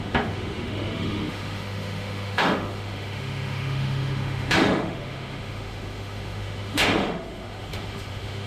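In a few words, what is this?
hammer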